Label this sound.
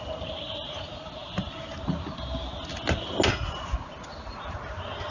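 scooter seat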